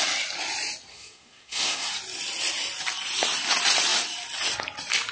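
Grass and weeds being torn up by hand, with the dry vegetation rustling and crinkling, a short break about a second in, and a sharp snap about four and a half seconds in.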